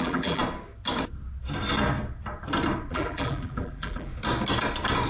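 Metal clicks, knocks and scraping as the steel monitor bracket plate of a dual monitor wall mount is slid off the arm's tilt head and handled, with one louder knock a little over one and a half seconds in.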